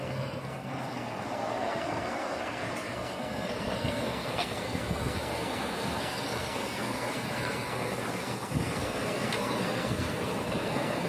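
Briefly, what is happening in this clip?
Swollen, muddy creek rushing in flood after heavy rain.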